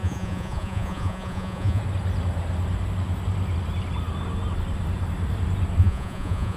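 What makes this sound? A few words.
machinery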